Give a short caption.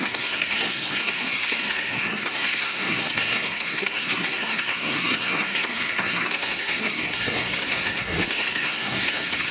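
Passenger coaches of a long train rolling past at speed: the steady noise of steel wheels running on the rails, loud throughout.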